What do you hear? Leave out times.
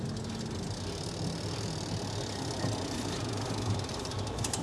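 Rolling noise of a pedicab ride: a steady rumble of wheels and surroundings.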